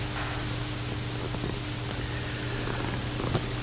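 Steady low electrical hum of room tone with a faint hiss and a few faint clicks, during a silent pause.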